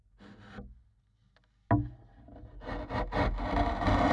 Umeå. Violin makers workshop.
Touching the plate. Planing. (Piezo mic)